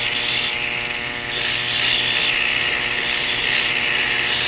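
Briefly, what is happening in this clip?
Rotary tool spinning a small sanding disc against the sterling silver base of a bezel cup, smoothing its outside edge: a steady motor whine with a scratchy hiss that comes and goes as the disc touches the metal.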